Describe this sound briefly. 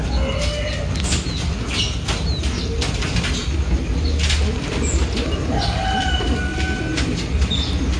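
Outdoor bird sounds: short chirps from small birds now and then, with doves cooing low, over a steady low rumble on the microphone and scattered soft clicks.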